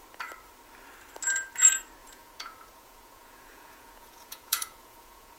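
A few faint metallic clinks and light rattles of a steel timing chain being handled onto a crankshaft sprocket, the loudest about one and a half seconds in, against near silence.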